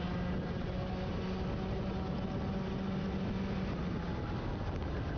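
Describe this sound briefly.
Rotax 125cc two-stroke kart engine at race speed, its pitch climbing slowly and dipping again as the kart accelerates and slows through the corners.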